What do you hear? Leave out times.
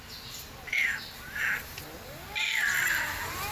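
Orange tabby cat meowing repeatedly, about eight meows that rise and fall in pitch, some short and some drawn out.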